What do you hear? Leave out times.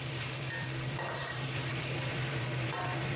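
Rice noodle rolls and bean sprouts sizzling in a steel wok while a metal spatula scrapes and clinks against the wok, stirring and tossing them. A steady low hum runs underneath.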